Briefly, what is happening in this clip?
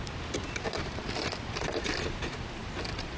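Light metal clicks and rattles from a folding briefcase solar panel's adjustable stand legs as the panel's tilt is changed.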